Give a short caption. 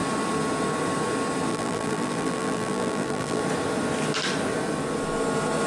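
A steady motor hum runs throughout.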